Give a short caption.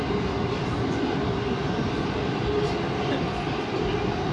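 Tokyo Metro Ginza Line 1000-series subway train running through a tunnel, heard from the front car.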